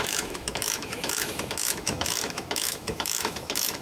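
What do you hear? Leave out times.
Hand ratchet clicking stroke after stroke as the brake caliper bolts are run down and tightened.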